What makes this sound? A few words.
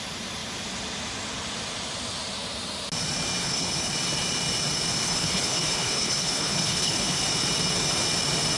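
jet engine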